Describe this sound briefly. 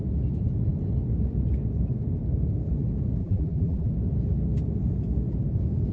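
Steady low cabin noise inside an Airbus A330-300 in flight: engine and airflow noise heard through the fuselage, with a few faint ticks.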